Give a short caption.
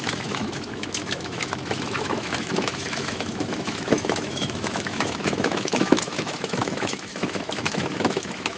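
Net hauling on a small fishing boat: a steady motor hum under many irregular clicks, knocks and clinks as the net and fish come over the net hauler and drop into a crate, with some water splashing.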